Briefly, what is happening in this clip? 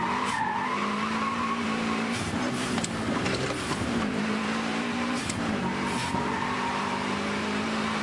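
Subaru Impreza WRX STI's turbocharged flat-four engine, heard from inside the cabin, revving up and dropping back as it is driven hard through the gears.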